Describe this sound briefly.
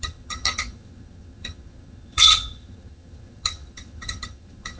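Serif balisong (butterfly knife) being flipped: irregular metallic clicks and clinks as the handles swing around the blade and knock together.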